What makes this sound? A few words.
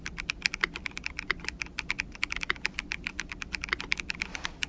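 mechanical keyboard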